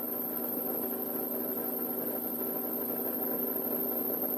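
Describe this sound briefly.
Bench drill press motor starting up and running steadily, its 1/8-inch carbide bit drilling into a steel single action revolver hammer to drill out the broken cam.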